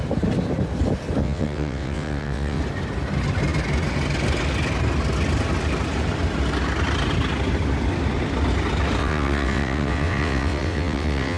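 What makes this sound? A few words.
freight train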